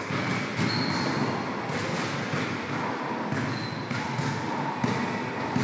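Basketballs bouncing on a hard indoor gym floor, a series of irregular thuds.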